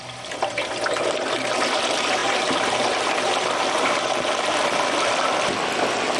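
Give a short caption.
Hot peanut oil sizzling and crackling as a whole turkey is lowered slowly into an electric indoor turkey fryer.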